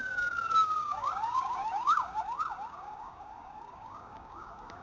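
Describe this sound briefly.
Emergency vehicle siren.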